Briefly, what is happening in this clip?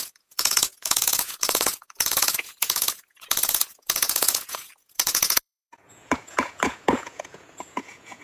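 Hammer striking the wooden handle of a carving gouge as it chops into the hollow of a wooden bowl blank.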